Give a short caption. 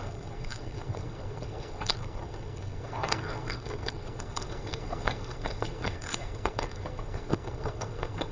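Chewing and crunchy bites of a deep-fried momo, an irregular stream of crackles and mouth clicks, with occasional clicks of metal chopsticks against the plate.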